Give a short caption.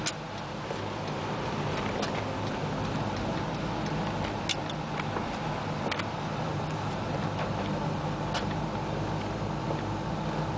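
Cabin of a 1988 Isuzu Trooper on the move on wet roads: the engine runs steadily under a haze of tyre and road noise, with scattered sharp clicks.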